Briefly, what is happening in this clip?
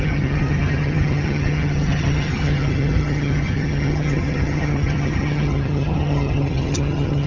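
Steady low rumble of a car driving through a road tunnel, heard from inside the cabin: tyre and engine noise on the road surface.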